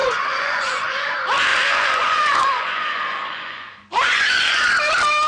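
A woman screaming: one long, high-pitched scream that fades away a little before three and a half seconds in, then a second that starts abruptly just after and holds.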